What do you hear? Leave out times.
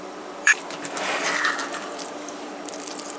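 Metal spoon clinking and scraping against a ceramic plate while stirring spices and chopped seasonings into a wet curry paste. There are about ten sharp clinks scattered through.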